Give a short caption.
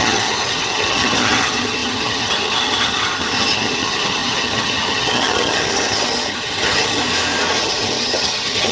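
Band saw running and cutting through blocks of wood, a steady sawing noise with brief dips in level now and then.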